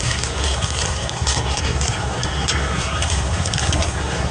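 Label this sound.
seed packet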